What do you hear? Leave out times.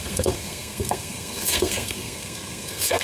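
Kitchen knife cutting a daikon radish into chunks on a plastic cutting board: about a dozen unevenly spaced cuts, each a short sharp knock of the blade on the board.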